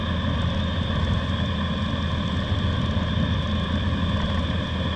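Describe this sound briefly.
Honda ST1300 motorcycle's V4 engine running at road speed, with wind rushing over the microphone and tyre and road noise beneath.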